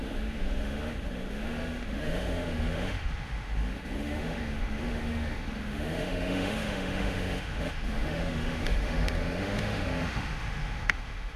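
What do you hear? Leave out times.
An off-road machine's engine revving up and down over and over as it is ridden through soft snow.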